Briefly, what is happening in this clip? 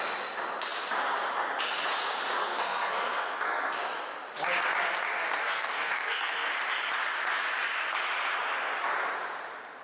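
Table tennis rally: the celluloid ball clicks sharply off rubber paddles and the table in quick succession, echoing in a hard-walled hall, with voices in the background.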